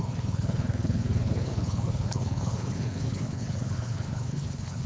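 A small engine running steadily at a low pitch.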